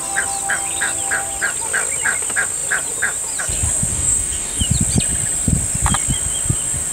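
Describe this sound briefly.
Geese at a waterhole calling faintly.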